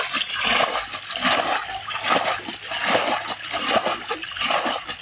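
Muddy pond water being bailed out by hand with a metal bowl: repeated scooping and splashing as each bowlful is flung out, several splashes in quick, uneven succession.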